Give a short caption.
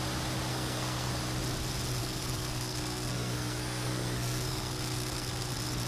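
Model airplane's nose-mounted propeller engine running at a steady pitch, heard from a camera on the wing with heavy wind rush over the airframe.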